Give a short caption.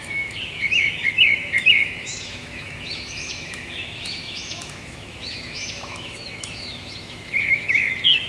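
A bird singing.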